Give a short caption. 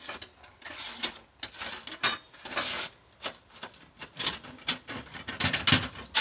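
Rapid clicking and rattling of a laser-bed honeycomb replacement's comb strips as they are handled and a holding rod is slid through them.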